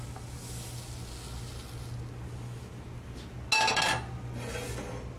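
A stainless steel pot clanks once against the range, ringing briefly, about four seconds in, with a couple of lighter knocks around it. A low steady hum runs underneath.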